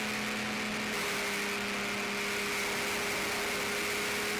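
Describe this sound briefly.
Powered parachute's engine and propeller running steadily in flight, a loud constant drone.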